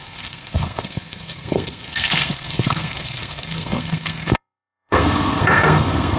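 Soft, scattered taps and rustles of kitchen handling, then a sudden half-second gap. After it, hands working a round of wheat dough on a floured wooden board give a sharp tap and soft knocks over a faint steady hum.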